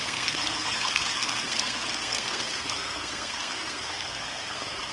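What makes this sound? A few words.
running water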